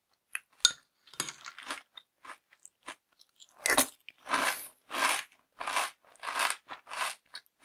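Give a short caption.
Cornflakes with milk being chewed close up.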